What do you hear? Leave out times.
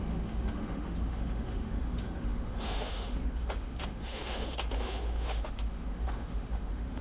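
Close-miked eating of instant noodles and enoki mushrooms: steady wet chewing.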